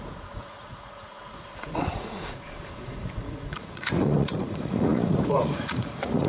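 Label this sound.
rifle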